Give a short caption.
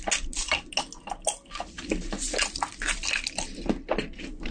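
Close-miked crunching and chewing of crispy Korean fried chicken glazed in red sauce.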